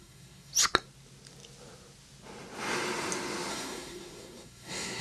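Close whispered ASMR mouth sounds into a 3Dio binaural microphone: one short hissing 'sk' with a small click about a second in, then a long breathy hiss lasting about two seconds, and a shorter one near the end.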